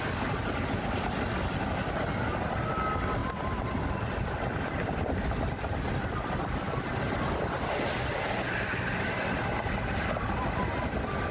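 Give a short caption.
Steady road and engine rumble of a moving car, heard inside the cabin.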